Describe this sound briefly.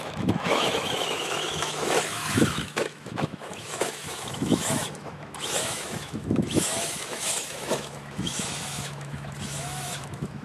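Traxxas Slash 4x4 VXL radio-controlled short-course truck running on a dirt track: its brushless electric motor whines, rising and falling with the throttle, over tyres scrabbling on loose dirt and short knocks from the chassis hitting the ground.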